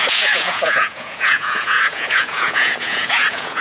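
Leashed shepherd-type dog barking repeatedly, about two barks a second, loudest in the first half-second.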